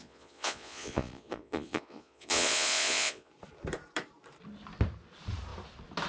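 Ryobi ONE+ cordless drill/driver spinning with a steady whine as it backs out screws from the washer's front panel: the tail of one run at the start and one run of about a second near the middle. Clicks and light knocks of handling come between the runs, with a few low thuds near the end.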